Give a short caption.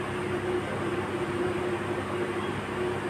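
Steady background hum and hiss, with a faint low tone that drops out now and then.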